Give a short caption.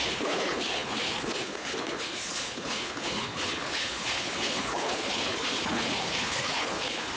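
A string of firecrackers going off in rapid succession.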